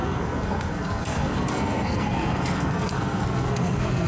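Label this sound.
kitchen utensils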